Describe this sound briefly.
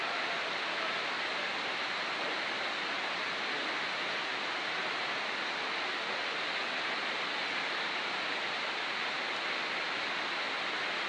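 Torrential rain and floodwater rushing down a street: a loud, steady, unbroken rush of water.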